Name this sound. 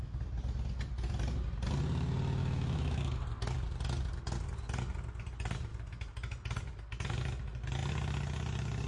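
motorcycle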